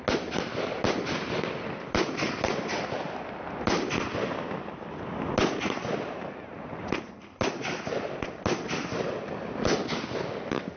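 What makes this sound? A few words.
firework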